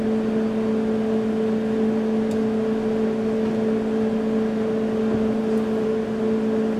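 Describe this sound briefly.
Steady machine hum with two level tones, with a few faint light clicks over it.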